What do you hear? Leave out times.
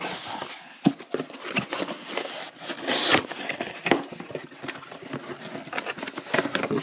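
Packaging being torn open and rustled.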